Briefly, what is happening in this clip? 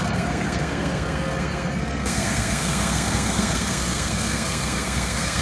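Engine of a small self-loading concrete mixer truck running steadily while its loading bucket works a gravel pile and lifts.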